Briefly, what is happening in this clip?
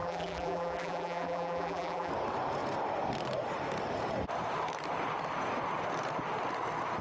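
Miniature ride-on train running along its track with a steady rumble, with clicks from the wheels on the rails.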